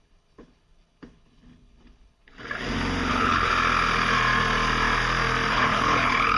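A few light knocks of handling, then a cordless angle grinder starts about two and a half seconds in and runs loud and steady, cutting parts off a boat's frame.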